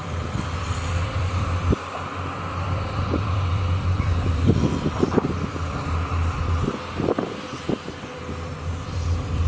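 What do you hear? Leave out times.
Crawler excavators' diesel engines running steadily under load as a Matador ME220 digs wet soil, with repeated knocks and clatter from the bucket and clumps of earth.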